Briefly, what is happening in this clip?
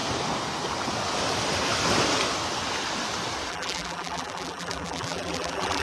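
Small waves breaking and washing up onto a sandy beach.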